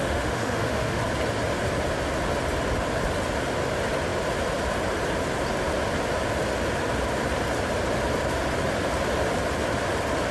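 Heavy rain falling steadily, an even hiss that does not change.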